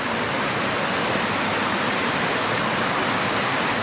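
Creek water rushing over the rhyolite rock of a shut-in waterfall: a steady, even rush with no breaks.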